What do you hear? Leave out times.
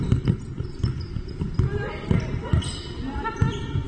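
A basketball being dribbled on a wooden sports-hall court, a run of sharp bounces, with shoes squeaking and players calling out, echoing in the hall.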